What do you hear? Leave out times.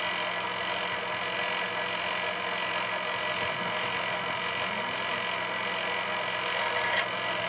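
Drill press running steadily as a twist drill bores into a metal block, a constant hum with a few faint ticks.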